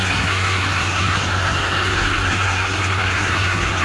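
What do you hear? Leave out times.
A Duramax LB7 6.6-litre V8 turbodiesel idling steadily while still cold.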